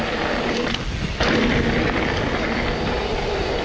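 Wind buffeting the camera microphone and mountain bike tyres rolling over a dirt trail at speed, a dense low rumble that grows louder about one and a half seconds in.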